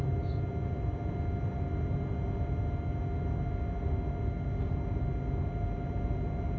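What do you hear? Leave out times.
Steady low running rumble of a locomotive heard from inside its cab.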